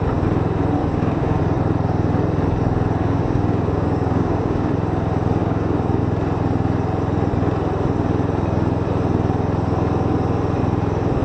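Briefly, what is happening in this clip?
Castel Garden lawn tractor's engine running steadily as it drives along towing a trailer loaded with firewood.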